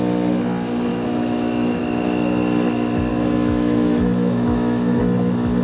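Sonifer espresso machine's pump buzzing steadily while it dispenses hot water into a small glass pitcher, with faint low pulses from about halfway.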